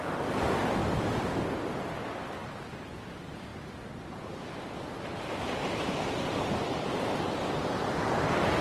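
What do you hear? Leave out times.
Wind blowing in gusts, a rushing noise that swells and dies away several times.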